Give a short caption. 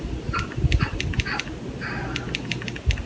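Quick clusters of small plastic clicks from remote-control buttons being pressed over and over, over a low steady hum.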